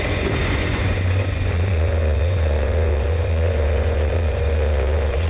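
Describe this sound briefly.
Dune buggy engine running hard under throttle, loud and steady close up from the buggy itself.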